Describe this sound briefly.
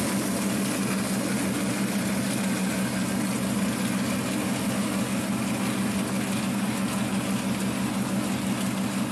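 Diesel locomotive sound from a model train: a steady engine drone.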